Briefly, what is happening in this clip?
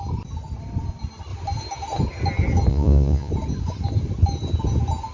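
Bells on a grazing flock of sheep ringing and clinking, over a gusting low rumble of wind on the microphone.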